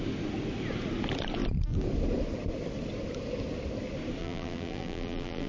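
Pool water sloshing and lapping close to the microphone, with a louder splash about one and a half seconds in, then a steady rush of moving water.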